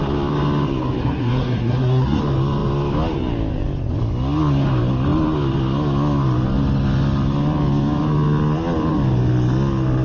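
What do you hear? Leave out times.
Honda XL125S's single-cylinder four-stroke engine revving hard under load as the bike is ridden off-road, its pitch climbing and dropping over and over with throttle and gear changes.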